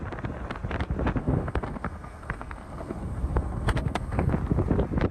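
Wind buffeting a phone microphone: a loud, uneven low rumble with crackling pops.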